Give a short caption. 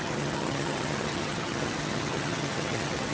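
Steady rushing of falling water, unbroken throughout, with a faint low hum beneath it.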